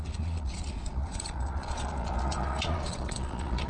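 Light scattered clicks and small rattles, like small objects being handled, over a steady low rumble inside a van cab, with one sharper click near the end.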